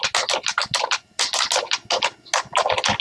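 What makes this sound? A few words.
keyboard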